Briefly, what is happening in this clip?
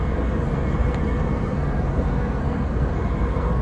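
Airliner cabin noise in flight, heard at a window seat: a steady roar of engines and rushing air with a thin, steady high whine over it.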